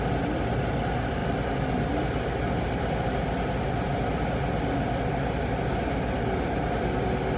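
Steady low rumble of an idling engine, with faint wavering tones above it.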